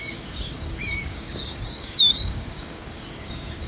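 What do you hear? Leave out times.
Outdoor bush ambience.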